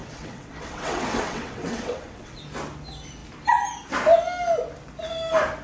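Dog whining, a few short high whimpers and yips in the second half, as if it is stuck on a pool float and asking for help.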